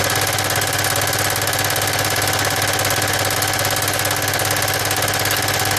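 Cine film projector running: a steady low hum with a rapid, even mechanical clatter from the film transport that never changes.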